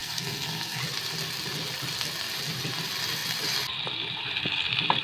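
Hot dogs sizzling as they fry in a pan, with a few light clicks near the end as a spatula turns them.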